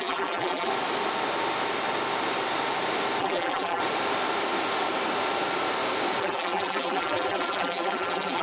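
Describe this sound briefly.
Large water-cooled circular stone saw blade cutting through a stone block: a steady, unbroken grinding noise of blade and motor with faint steady tones in it.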